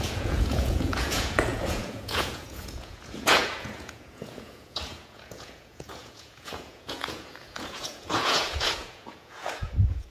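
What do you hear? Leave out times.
Footsteps scuffing and crunching on the gritty dirt floor of a concrete tunnel, irregular and fairly quiet.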